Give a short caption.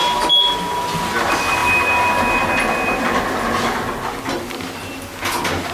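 Thyssenkrupp Evolution machine-room-less traction elevator.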